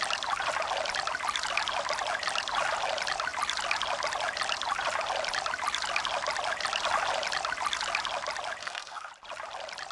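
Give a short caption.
A thin stream of water pouring and trickling steadily, splashing into water.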